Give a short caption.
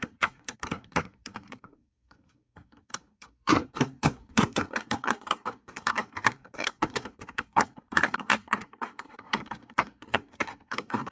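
Rapid clacking and tapping of hard plastic: clear acrylic drawer organizer trays and lip gloss and lip balm tubes being set down and arranged in a drawer.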